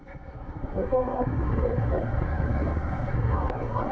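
TVS Apache RR310's single-cylinder engine idling close by, a steady low pulsing that gets louder about a second in. Voices are heard in the background.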